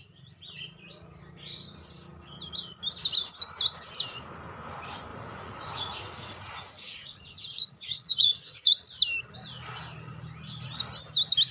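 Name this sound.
leaf warbler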